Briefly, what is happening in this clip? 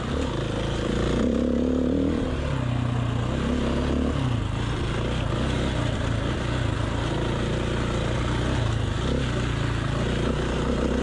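Enduro dirt bike engine heard from the rider's chest, its revs rising and falling again and again as the throttle is worked, over a steady rush of noise.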